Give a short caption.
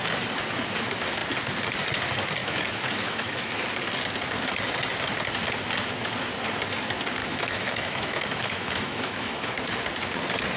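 HO-scale model train of tank cars rolling past on the track.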